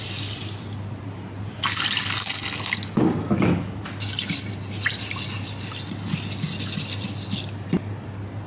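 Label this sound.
pouring food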